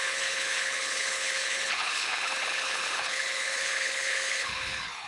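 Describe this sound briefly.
Handheld electric air duster blowing a steady, loud stream of air with a constant high motor whine.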